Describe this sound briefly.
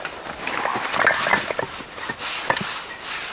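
Split firewood logs knocking together as they are handled and stacked, a string of irregular wooden clunks.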